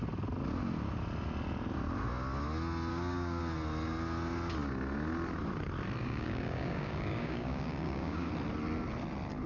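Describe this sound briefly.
Motocross dirt bike engines racing, heard from the rider's onboard helmet camera: the engine revs rise and fall again and again through the gears, with other bikes in the pack nearby.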